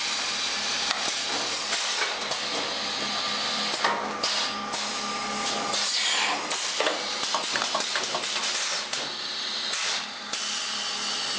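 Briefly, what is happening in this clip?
Automatic bag packing machine running: a dense clatter of knocks from its moving parts over a steady hum, with repeated bursts of hiss.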